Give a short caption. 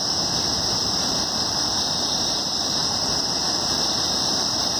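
Steady rush of a fast mountain river over rocks, with a continuous high-pitched drone on top of it.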